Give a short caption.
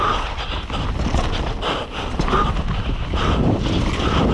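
Downhill mountain bike ridden fast down a loose dirt trail: wind buffeting the microphone, tyres crunching and skidding on the dirt, and the bike rattling and knocking over the bumps.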